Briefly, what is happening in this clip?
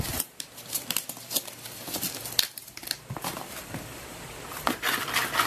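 Cardboard mailer box being picked and pried at by hand: fingernails scraping, tapping and rubbing on the cardboard flaps.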